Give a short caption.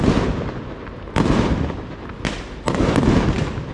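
Aerial fireworks display.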